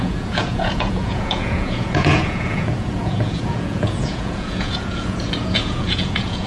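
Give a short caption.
Plastic parts of a hand-operated kitchen chopper clicking and knocking as it is taken apart, the red lid and bladed insert coming off the clear bowl.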